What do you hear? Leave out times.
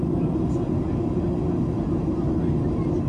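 Steady cabin noise of a Boeing 737-800 in flight on its descent: the deep rush of airflow and the drone of its CFM56-7B turbofan engines heard from a seat over the wing.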